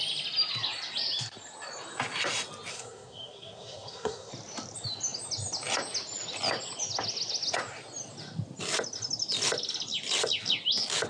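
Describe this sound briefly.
A kitchen knife slicing onions on a wooden cutting board.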